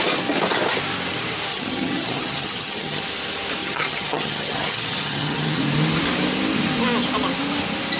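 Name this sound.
metal clinks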